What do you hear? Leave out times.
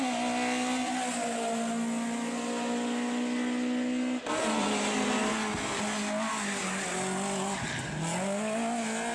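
Small hatchback race car's engine driven hard at high revs, its pitch climbing through each gear and dropping back at each shift or lift, over several separate runs.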